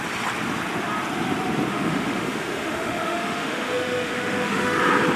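Formation of Aermacchi MB-339 PAN jets, each with a single Rolls-Royce Viper turbojet, passing at a distance: a steady rush of jet noise with a faint engine whine that grows louder near the end as the formation approaches.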